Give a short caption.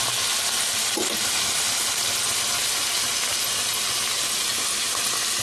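Escargot frying in a pan with minced carrot, onion or garlic and herbs: a steady sizzle with a couple of sharp clicks.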